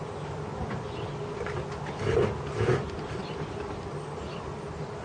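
Steady low hum with two brief, sharp scraping sounds about two and a half seconds in: a chip-carving knife cutting into the wood.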